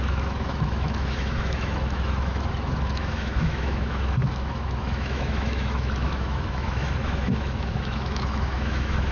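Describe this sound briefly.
Boat engine running steadily under a wash of water and wind noise.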